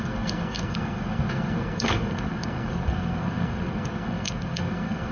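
Scattered small clicks and taps of metal tweezers and a smartphone display module's flex cable being handled, with one louder click about one and a half seconds in and two more near the end, over a low steady hum.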